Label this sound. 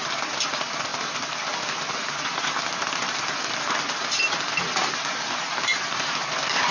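frying pan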